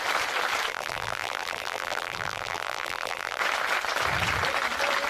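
A large crowd clapping and applauding steadily, with a few dull low thumps underneath.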